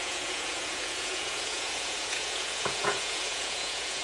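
Chopped vegetables sizzling steadily in a hot pot while thick jarred tomato sauce is poured over them. There is a sharp click at the start and two short knocks about three seconds in.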